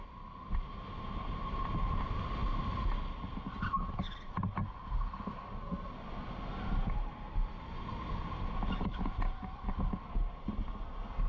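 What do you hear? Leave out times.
Electric go-kart's motor whining, its pitch rising and falling with speed through the corners, over a low rumble with occasional knocks.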